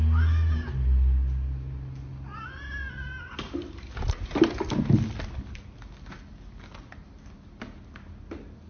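Domestic cat threat-growling low at a young water monitor lizard, breaking into two short yowls that rise and fall, about half a second and two and a half seconds in. A burst of knocks and rustling follows about three and a half to four and a half seconds in, the loudest part.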